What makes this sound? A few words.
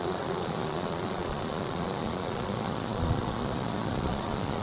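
motor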